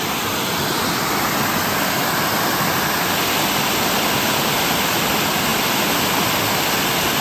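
Creek water rushing down a small cascade over smooth bedrock: a steady, even rush that grows a little louder about half a second in.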